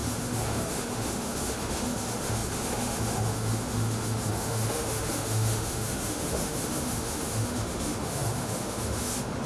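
A chalkboard being wiped with a cloth: a faint, steady rubbing swish that stops about nine and a half seconds in.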